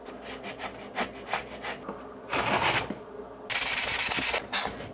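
Sanding sponge rubbed back and forth on dried drywall joint compound in an inside corner. Faint scraping strokes come first, then a louder stroke about halfway in and a quick run of strong rubbing strokes near the end.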